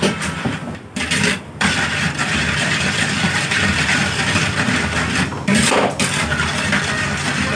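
Metal ladle stirring cooked sago pearls in water in a stainless steel pot: water sloshing, with scrapes and clinks of the ladle against the pot wall as the sago is rinsed of its slime. Water is poured in from a plastic jug at first, and there are two loud clanks, one about a third of half a second in and one around five and a half seconds in.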